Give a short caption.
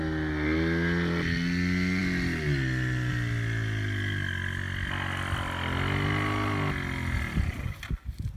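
Yamaha TDR 125 motorcycle's two-stroke single-cylinder engine, ridden around the camera.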